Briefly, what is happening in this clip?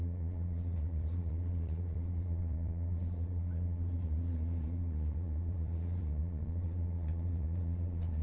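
Class 170 Turbostar diesel multiple unit heard from inside the carriage as it pulls away and runs: the underfloor diesel engine drones steadily under power, with a deep hum and the running noise of the train.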